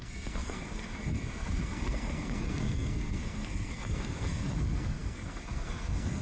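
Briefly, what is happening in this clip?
Mountain bike riding down a dirt trail: tyres running over the ground and the bike rattling and knocking over rough spots, under wind buffeting the camera's microphone.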